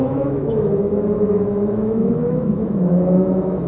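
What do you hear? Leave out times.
Motor vehicle engine accelerating.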